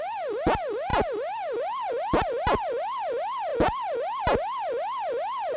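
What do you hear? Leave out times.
Fast yelping siren.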